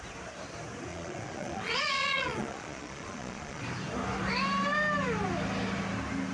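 A stray cat howling faintly, two drawn-out meows that each rise and then fall in pitch; the second, about four and a half seconds in, is longer than the first.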